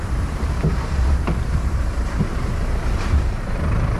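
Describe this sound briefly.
Outdoor ambience dominated by wind rumbling on the microphone, a steady low buffeting.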